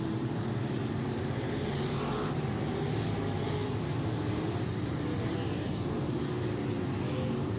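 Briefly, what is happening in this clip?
A field of USRA limited modified dirt-track race cars, V8 engines running together as they circle the oval. Their many engine notes rise and fall over one another without a break.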